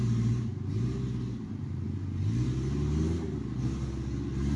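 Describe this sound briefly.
Suzuki Jimny off-roader's engine revving up and down again and again as it works through deep mud, with a few sharp knocks along the way.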